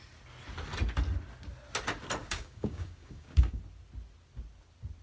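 Knocks and clicks from someone moving off through the room, then one loud thump about three and a half seconds in, followed by a few faint knocks.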